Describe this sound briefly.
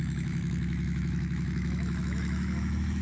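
Verner Scarlett 9S nine-cylinder radial aero engine running steadily at idle on a test stand, a fast even pulse of firing strokes, while its fuel mixer is being tested.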